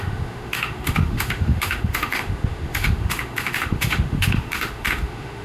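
Keys of a desk calculator with round, typewriter-style keycaps pressed one after another: about eighteen sharp clicks in quick, irregular runs as a column of figures is added up.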